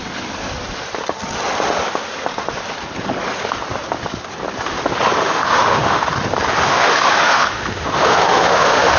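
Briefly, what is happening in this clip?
Wind rushing over the microphone of a camera carried by a downhill skier, together with the hiss and scrape of skis on packed snow.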